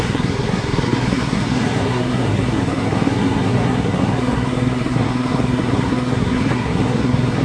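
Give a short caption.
Engine of an Ingersoll 7020L garden tractor running steadily as the tractor is driven.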